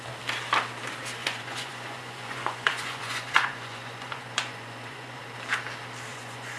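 A sheet of 80 g/m² A4 paper being folded and creased by hand: faint scattered crinkles and rustles, the sharpest about three and a half seconds in, over a steady low hum.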